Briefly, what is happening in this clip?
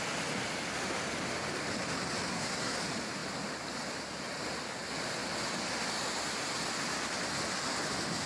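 Sea surf.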